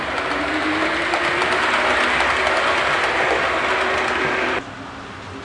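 HO-scale model double-deck electric train running along the track, its motor humming and its wheels rattling on the rails. The hum rises a little in pitch and the sound builds as it passes close by, then cuts off suddenly about four and a half seconds in.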